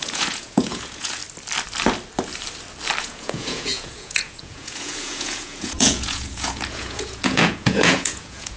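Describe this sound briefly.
Eating sounds: a spoon knocking and scraping against a bowl at irregular moments, with chewing in between.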